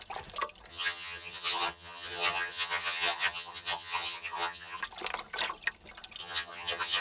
metal ring in creek (contact mic)
a metal ring in the creek recorded with a contact mic
AB, Canada